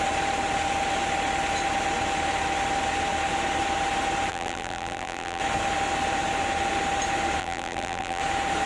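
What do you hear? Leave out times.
Log band sawmill running, its blade sawing through a teak log: a loud, steady mechanical noise.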